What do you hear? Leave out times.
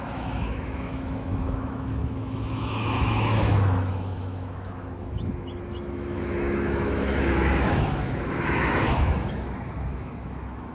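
Road traffic on a dual carriageway: several cars pass one after another, each rising and fading away.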